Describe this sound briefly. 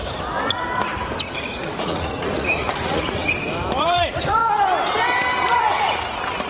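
Badminton doubles play on a wooden sports-hall floor: sharp racket hits on the shuttlecock and shoes squeaking on the court.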